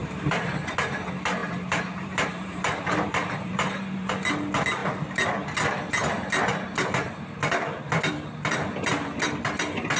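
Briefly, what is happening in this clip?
Hydraulic rock breakers on a Doosan DX300LCA and a Hyundai HX340SL excavator hammering hard rock in rapid, continuous strikes. Under the hammering the excavators' diesel engines run steadily.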